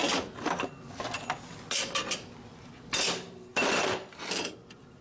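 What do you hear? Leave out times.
Clutch plates and the steel clutch basket of a Harley-Davidson Shovelhead knocking and clinking against each other as the tight-fitting plates are worked into the basket. The knocks are sharp and irregular.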